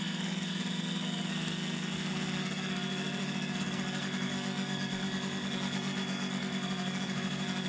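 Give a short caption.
Drone's electric motors and propellers running in flight, heard close up from the onboard camera: a steady buzzing whine whose pitch rises and falls as the throttle changes.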